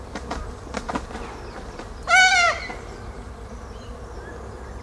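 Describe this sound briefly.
Sulphur-crested cockatoos screeching.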